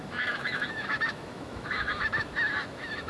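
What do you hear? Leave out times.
A flock of birds calling again and again in short, wavering calls, some in quick runs, over a steady background hiss.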